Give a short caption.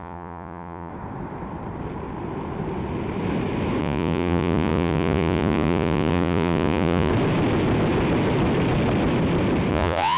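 Techone Angel EPP foam RC plane with its electric motor off: wind rushes over the onboard camera's microphone in a glide, growing louder as the plane gathers speed.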